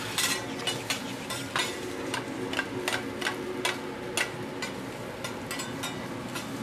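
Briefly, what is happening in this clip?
Food sizzling on a steel teppanyaki griddle, with a metal spatula scraping and clicking against the hot plate.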